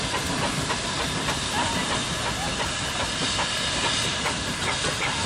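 Steam traction engines working under load while hauling: a steady hiss of steam with irregular sharp exhaust beats from the chimneys, several in quick succession near the end.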